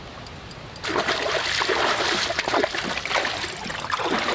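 A hooked fish thrashing at the surface of shallow water as it is drawn in on a spinning rod. Loud, irregular splashing breaks out about a second in and keeps going until near the end.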